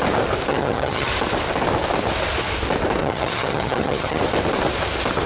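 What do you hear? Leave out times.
Aerial fireworks display: a dense, rapid stream of bangs and crackling from bursting shells, easing off briefly a few times before picking up again.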